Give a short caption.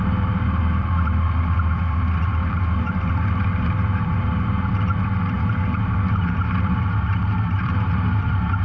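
Off-road vehicle engine running steadily under way on a dirt trail, its pitch shifting only slightly.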